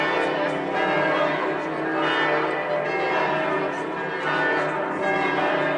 Poschiavo, Schweiz - Festtagsglocken mal zwei
Festtagsglocken mal zwei die sich konkurrenzieren auf der Piazza zwischen der Feier und dem Beginn des Nationalfeiertages